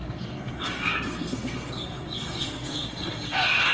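Baby baboon being tickled, giving a quick run of short, high, falling chirps, about four a second, then a louder, harsher cry near the end.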